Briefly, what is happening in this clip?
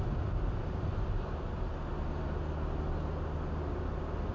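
Steady road noise inside a car driving in the rain on a wet road: a low engine and tyre drone with a hiss.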